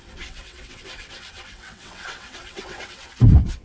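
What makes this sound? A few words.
cabinet shelf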